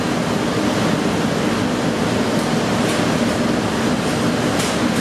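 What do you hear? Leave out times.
Steady machine hum and hiss of a running SMT circuit-board assembly line, with a solder-paste stencil printer sweeping its squeegee across the stencil.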